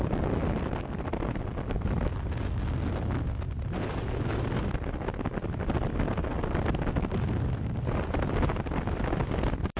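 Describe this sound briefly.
Freefall wind blasting across an action camera's microphone.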